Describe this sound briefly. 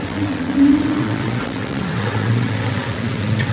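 Scattered clicks and knocks from a large cantilever patio umbrella's metal pole, frame and cross-base stand as it is handled and adjusted.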